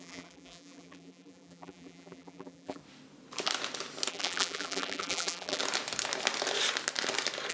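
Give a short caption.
Hands opening a cardboard burger box along its perforated strip and crinkling the plastic film bag around the microwave burger.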